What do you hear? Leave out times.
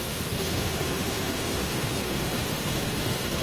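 Corded electric concrete saw running at full speed with its large circular blade cutting into a concrete slab: a steady, even grinding whine with a strong hiss.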